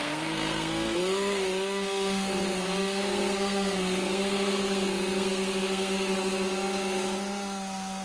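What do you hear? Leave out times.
Chainsaw cutting lengthwise along a log to rough out a belly groove, the engine held at a steady high pitch under load.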